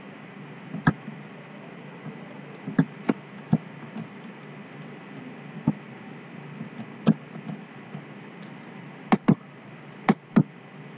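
Computer keyboard and mouse clicks: about ten scattered sharp clicks, the last few in quick pairs, over a faint steady hiss.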